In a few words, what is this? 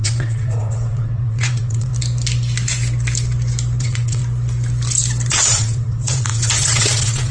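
plastic packaging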